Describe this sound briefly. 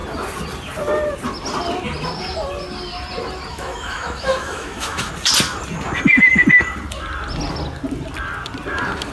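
Chickens clucking and small birds chirping.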